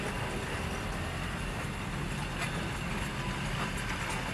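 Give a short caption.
Passenger coaches of a long-distance train rolling slowly past as the train brakes to a stop.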